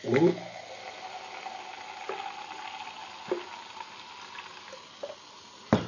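Cola pouring from a one-litre aluminium can into a glass, the carbonation fizzing in a steady hiss as the glass fills with foam. A sharp knock near the end.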